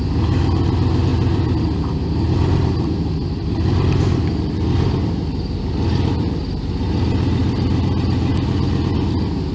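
A vehicle engine running under throttle, its revs rising and easing in several swells. There is a sharp knock right at the start.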